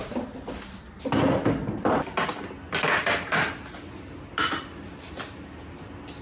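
Kitchen clatter of a saucepan being handled and set down: a run of sharp knocks and clinks, the loudest about a second in, a quick cluster around two and a half seconds in, and a last clink just before five seconds.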